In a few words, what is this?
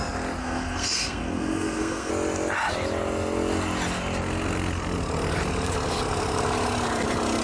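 ATV engine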